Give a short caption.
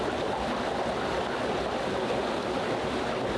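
Steady, unbroken rush of running water, like a forest stream.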